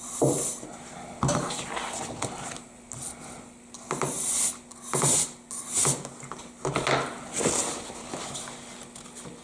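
Irregular rubbing and scratching with a few light knocks: hands and a small tool handling a painting panel on a tabletop.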